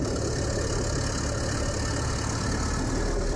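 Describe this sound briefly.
Caterpillar D7 3T crawler dozer's four-cylinder diesel engine running steadily as the dozer crawls, loud and close.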